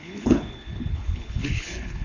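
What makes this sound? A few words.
box handling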